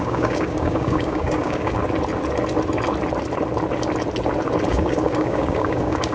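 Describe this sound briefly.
Pot of soup boiling: a steady bubbling with frequent small pops.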